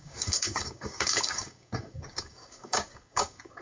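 Glossy, clicky slime being pressed, poked and squished by hand, making irregular sharp clicks and wet pops, several to the second.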